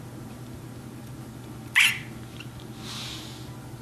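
A mini water balloon filled with clear glue bursts once with a sharp pop as scissors cut it, about halfway through. About a second later comes a faint, soft hiss.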